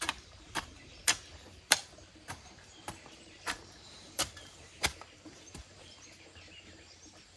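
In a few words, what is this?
chopping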